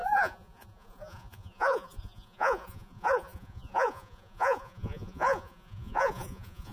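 Dutch Shepherd barking in protection work: seven sharp barks, roughly one every two-thirds of a second, ending a little past six seconds in.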